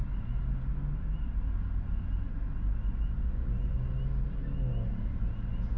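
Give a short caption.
Steady low rumble of vehicle engines and passing traffic, heard from inside a car.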